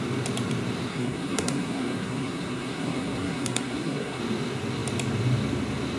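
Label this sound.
mouse click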